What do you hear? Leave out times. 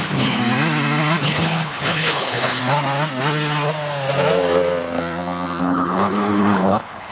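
Small dirt bike engines running and revving, their pitch rising and falling again and again as the bikes speed up and slow down, at times two bikes heard together.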